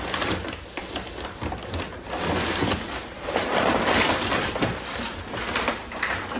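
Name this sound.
packing paper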